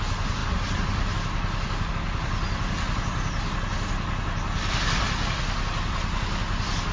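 Steady background noise: a low rumble under a continuous hiss, with a brief louder hiss about five seconds in.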